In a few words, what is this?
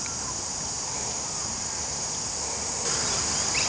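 insect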